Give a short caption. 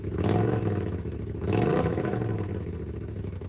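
A few clicks.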